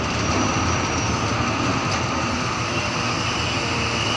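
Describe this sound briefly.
Mobile crane's diesel engine running steadily under load while it lifts a boat in slings, with a low, even hum.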